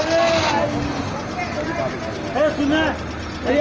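Hyundai Accent car engine running at low speed as the car creeps forward, with people's voices calling out over it.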